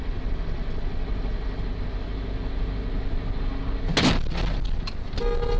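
Steady road and engine rumble heard inside a car's cabin. About two-thirds of the way through comes one loud, sharp crash as an oncoming car strikes it.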